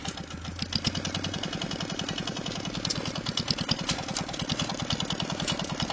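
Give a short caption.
Two-wheel walking tractor's single-cylinder diesel engine running steadily with a rapid, even beat while the tractor is driven slowly into place.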